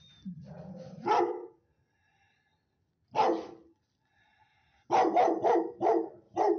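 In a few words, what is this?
dog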